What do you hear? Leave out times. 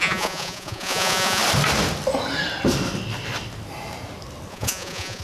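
Clear plastic wrapping crinkling and rustling as it is pulled off a speaker stand, in several uneven bursts with quieter gaps between.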